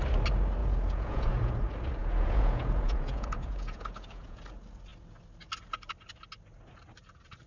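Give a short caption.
Hand-tool clicks and metal clinks as the hex bolts of a clutch pressure plate are run in, over uneven low bumps and rustling from the worker moving under the car.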